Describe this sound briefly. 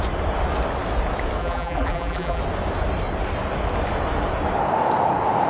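Crickets trilling steadily at night over a low rumbling noise.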